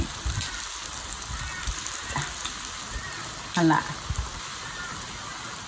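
Pork belly slices sizzling on the hot domed grill of a mu kratha pan: a steady frying hiss with scattered small crackles.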